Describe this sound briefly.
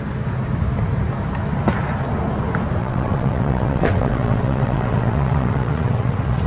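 Steady low motor hum, like an engine running nearby.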